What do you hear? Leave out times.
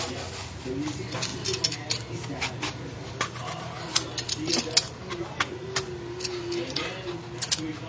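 Irregular, sharp light clicks and taps from hands working over a wooden cutting board during food preparation, over a steady low hum, with faint voices in the background.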